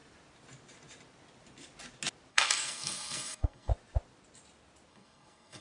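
Small metal parts of a homemade belt sander's tensioner arm being handled and fitted: light clicks and clinks of aluminium plates, bolts and a steel tension spring. About two and a half seconds in there is a second-long scraping rattle, followed by three short dull knocks.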